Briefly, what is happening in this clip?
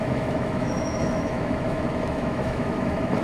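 Wooden spatula stirring and tossing rice in a frying pan, with scattered light clicks as it taps and scrapes the pan, over a steady hum.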